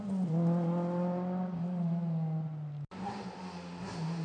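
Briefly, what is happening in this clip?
Renault Clio rally cars' four-cylinder engines driven hard through the bends of a tarmac stage, one car after the other.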